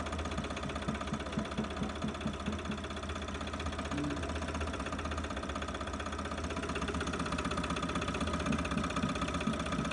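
Tata Ace Gold BS6 two-cylinder diesel engine running steadily with an even diesel clatter, just after a full overhaul with new pistons, rings and liners: it is being run in to free up.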